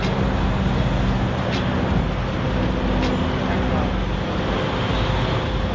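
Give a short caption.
Steady outdoor road traffic noise with a low, even hum.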